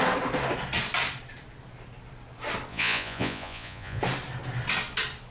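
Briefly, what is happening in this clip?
Trading cards being handled by hand: a series of short rustles, slides and light slaps of card stock, about half a dozen, with quiet gaps between.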